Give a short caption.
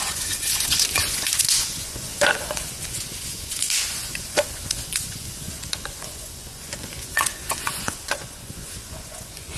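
Small wood fire crackling.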